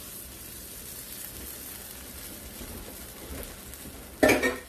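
Ground beef and milk sizzling steadily in a hot cast-iron skillet just after the milk is poured in. A short burst of voice about four seconds in.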